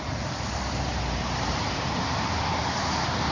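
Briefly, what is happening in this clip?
Steady road traffic.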